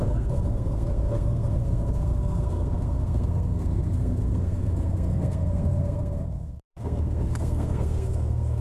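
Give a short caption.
Passenger train running on the rails, heard from inside the carriage.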